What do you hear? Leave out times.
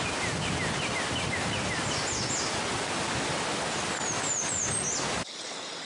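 Songbirds singing.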